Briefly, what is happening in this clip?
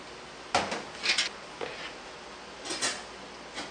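Metal kitchen utensils knocking against cookware: a few separate clinks.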